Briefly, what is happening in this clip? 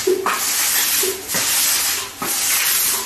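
Paint roller on an extension pole rolling wet epoxy top coat over a flake-broadcast garage floor.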